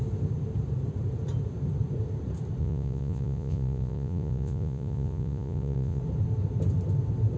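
Steady low rumble of a moving passenger train heard from inside the carriage, with a few faint clicks.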